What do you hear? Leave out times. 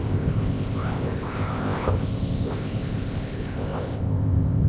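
Air-atomising paint spray gun hissing steadily as paint goes onto a truck hood.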